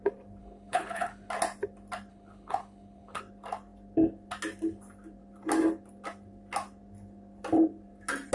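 Metal clinks, taps and knocks of a steel Wehrmacht gas mask canister being handled: the hinged lid swinging and shutting and the canister set down on a stool, in irregular sharp knocks of varying loudness.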